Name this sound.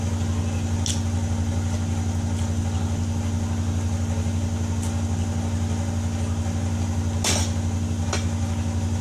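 fork and plate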